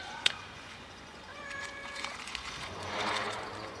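A long-haired cat meowing, with a louder meow about three seconds in. There is a sharp plastic click about half a second in.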